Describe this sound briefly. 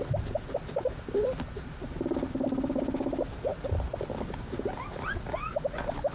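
Guinea pigs chewing hay up close, a quick run of small crunching clicks, with hay and paper bedding rustling.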